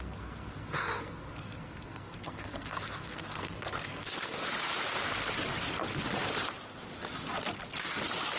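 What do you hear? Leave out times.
Kayak paddle strokes and water sloshing against the hull.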